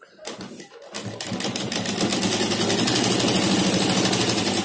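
Domestic sewing machine stitching through cloth: a few faint clicks, then the machine starts up about a second in and settles into a steady, fast stitching rhythm.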